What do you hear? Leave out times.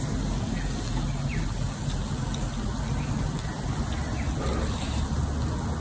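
Pork belly sizzling faintly on a tabletop mukata grill pan, a steady low hiss.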